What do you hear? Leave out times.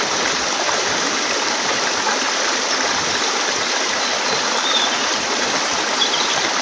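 Steady rushing of flowing water, like a stream, with faint high chirps now and then.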